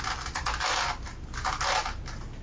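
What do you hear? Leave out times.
Plastic Grilles II puzzle cube being turned face after face in quick succession.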